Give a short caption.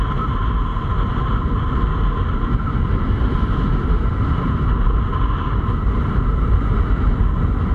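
Wind buffeting the microphone of a camera carried by a kitesurfer riding across choppy water: a steady low rumble with a thin steady whine above it.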